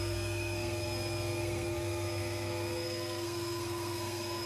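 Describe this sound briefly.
Skyfire SVM-2 CNC mill's spindle coming up to speed with a steady high whine as it machines an aluminium block under flood coolant spray.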